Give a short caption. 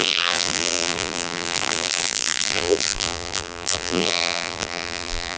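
Dry brush rustling and crackling, with sharp snaps of twigs, as dead branches are dragged and pulled out of tangled scrub by hand.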